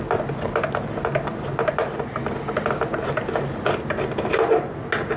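Irregular light clicks and taps of hands handling the plastic case of a portable radio and a small screwdriver, with a few louder knocks near the end.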